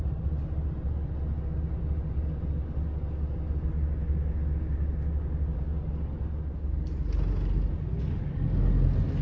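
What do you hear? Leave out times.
Scania L94UB city bus heard from inside the saloon: the engine runs at a steady low rumble.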